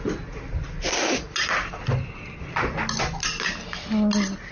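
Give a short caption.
Spoon clinking and scraping in a bowl as bhel (puffed-rice mixture with broken papad, onion and tomato) is stirred: irregular clicks and knocks.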